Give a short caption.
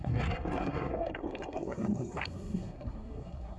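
Scuba diver breathing underwater through a regulator: a hissing inhale.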